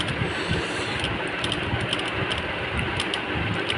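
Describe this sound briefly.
Steady background hiss with scattered light clicks and taps of fingers tearing roti and scooping curry against a steel plate and bowl.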